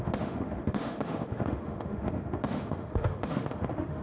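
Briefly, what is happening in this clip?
Aerial fireworks display.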